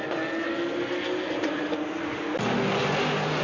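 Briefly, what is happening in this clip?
Racing car engines at speed going past trackside, their pitch rising and falling as they shift and pass.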